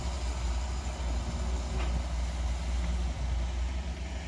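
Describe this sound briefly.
Excavator diesel engine running steadily, with a few faint knocks scattered through.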